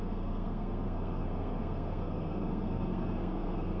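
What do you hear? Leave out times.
Güleryüz Cobra GD 272 city bus's diesel engine idling steadily.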